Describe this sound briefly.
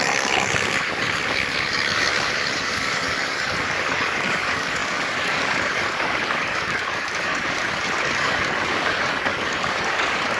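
Riding a motorcycle: wind rushing over the microphone with the engine running.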